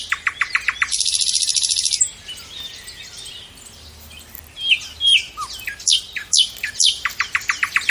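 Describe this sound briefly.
A bird singing loud, repeated phrases.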